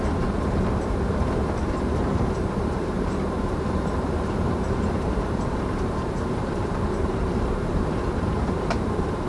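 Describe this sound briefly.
Steady road and engine noise of a moving car, heard from inside the cabin, with a few faint clicks.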